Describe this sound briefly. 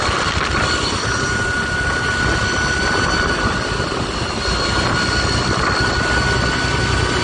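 Open-top buggy driving along a road: wind rushing over the microphone over the engine and tyre noise.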